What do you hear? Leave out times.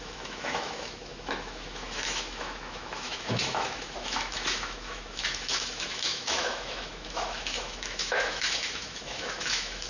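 Dong leaves wrapped around a meat roll rustling and crackling as gloved hands fold and press down the leaf ends, a stream of irregular crinkles.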